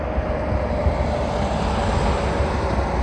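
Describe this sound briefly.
Fire engine's siren.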